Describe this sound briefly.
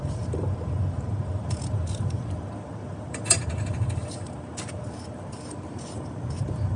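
Kitchen knife cutting raw potatoes into wedges held in the hand, with scattered clicks and light taps as the blade goes through and pieces drop into a stainless steel saucepan, over a low hum.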